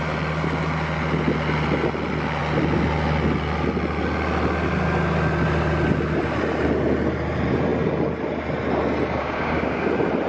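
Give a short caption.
Diesel engine of an AGCO Challenger tractor running steadily as it drives close past, pulling a grain cart, with wind buffeting the microphone.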